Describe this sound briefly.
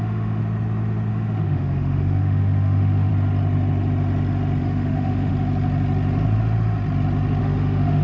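Case 580SM backhoe loader's four-cylinder diesel engine running, its speed stepping up and down several times.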